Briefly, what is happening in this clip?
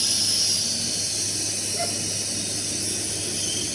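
Small multirotor drone's propellers whining at a high pitch, the tone wavering as it hovers and manoeuvres.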